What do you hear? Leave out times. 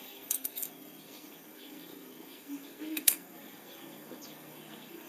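Small metal parts of a spinning reel clicking and clinking as they are handled during disassembly.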